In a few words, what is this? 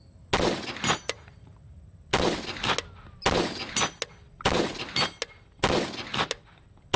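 pistol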